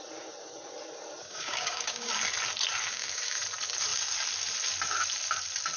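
Egg frying in hot oil on a tawa: loud sizzling that starts about one and a half seconds in, with a few sharp clicks of a metal spatula against the pan.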